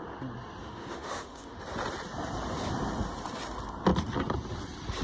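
Wind rumbling over the microphone with surf washing on shingle, and a few short knocks and scrapes of gear being handled on a plastic fishing kayak, the loudest about three and a half seconds in.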